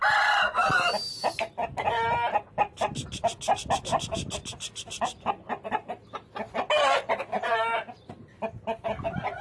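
Indian game rooster crowing several times, with a fast run of short clucks in between.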